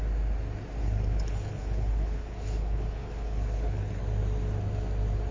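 Low, steady rumble of a river cruise boat under way, swelling and easing unevenly.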